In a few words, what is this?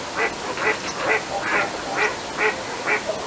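goose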